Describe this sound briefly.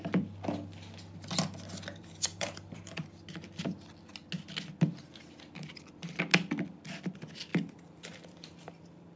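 Irregular rustling, scraping, tearing and clicking of hands working with airframe parts on a bench.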